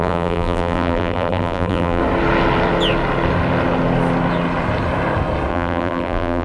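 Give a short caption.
Helicopter flying past overhead, its rotor and turbine engine running with a steady, even sound.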